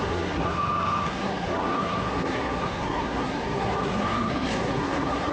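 Vehicle backup alarm beeping on one steady tone, about one beep a second, with the voices of people talking in the background.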